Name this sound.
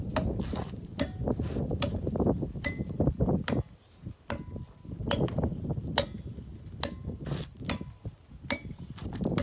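hammer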